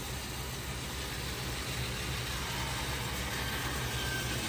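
Band saw running and cutting through a rough resinous pine burl: a steady motor hum under the hiss of the blade in the wood, growing a little louder toward the end.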